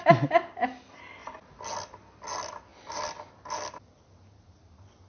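Hand driver turning the bolts that clamp a stainless side-stand foot pad onto a motorcycle side stand: four short strokes about two-thirds of a second apart.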